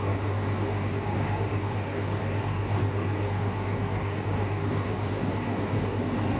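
Steady low rumble of an Airbus A320neo jet airliner passing high overhead.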